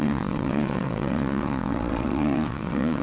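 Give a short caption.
Small-bore two-stroke enduro dirt bike engine, heard close up from the rider's on-board camera, its pitch rising and falling over and over as the throttle is worked.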